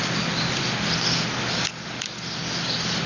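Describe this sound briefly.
Handling noise from a camera and its strap as a kitten paws and bites at the strap: a steady hiss and low hum with a few sharp clicks and knocks.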